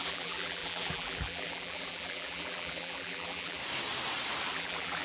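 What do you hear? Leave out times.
Steady hiss of a thin waterfall falling as spray from a rock overhang and spattering down.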